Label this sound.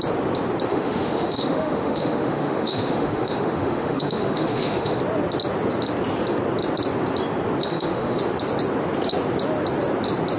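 insect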